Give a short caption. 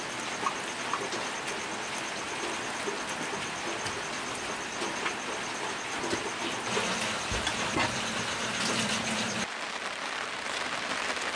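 Steady rain falling on leaves and ground, with a few sharp taps of heavier drops scattered through it.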